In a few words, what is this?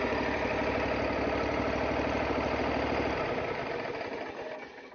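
lawn mower engine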